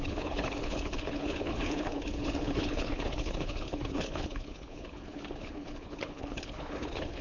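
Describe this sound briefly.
Mountain bike rolling fast over a dirt and leaf-covered trail: tyre noise, wind and the rattle of the bike over bumps.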